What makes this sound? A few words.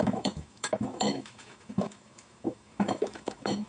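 ladle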